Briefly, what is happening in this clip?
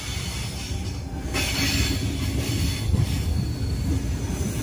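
Sydney Trains electric suburban train pulling out of the platform, its cars rolling past close by with a steady rumble and wheel squeal.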